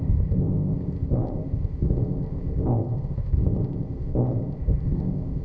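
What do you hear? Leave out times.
Muffled underwater rumble of water moving around a diver's camera.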